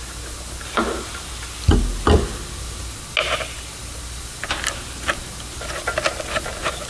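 Scattered light clicks and knocks of small metal hardware being fitted by hand: a lock plate and a small Phillips screw set on a turn-signal bracket, with a screwdriver on the screw near the end. Two sharper knocks come about one and a half seconds in.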